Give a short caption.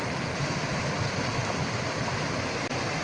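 Water rushing and splashing steadily as a stream pours over a small weir.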